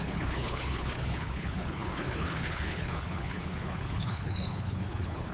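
Motor scooters riding past on a street, a steady rumble of small engines and road traffic.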